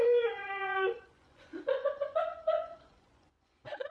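A woman imitating an elephant's trumpet call with her voice: a long, steady-pitched call that ends about a second in, then a second, shorter call. A brief laugh near the end.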